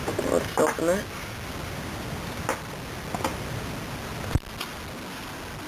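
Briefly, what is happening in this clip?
A blade slitting the packing tape along the seam of a cardboard shipping box, in a series of short strokes with scattered clicks.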